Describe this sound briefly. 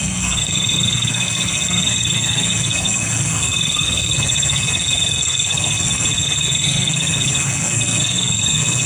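Night chorus of insects and frogs.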